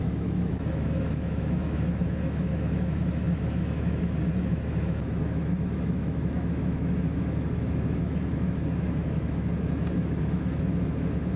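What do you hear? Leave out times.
A steady, loud low rumble.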